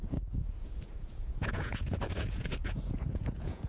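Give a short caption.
Microphone handling noise.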